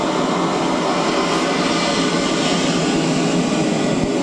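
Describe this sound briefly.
Steady, even rushing noise with no distinct events, like the constant hiss and rumble of a camcorder's own recording.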